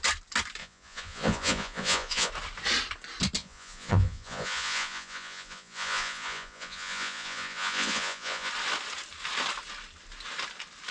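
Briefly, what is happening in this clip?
A knife scraping and shaving bark off a branch.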